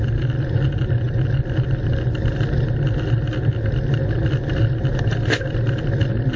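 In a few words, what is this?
wind noise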